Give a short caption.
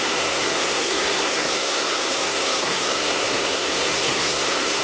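Steam locomotive C16 106 blowing off steam with a loud, steady rushing hiss.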